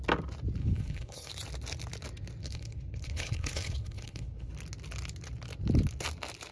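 Foil pouch of a Polaroid 600 film pack crinkling and tearing as it is pulled open by hand, with irregular crackles throughout. A dull thump stands out about five and a half seconds in.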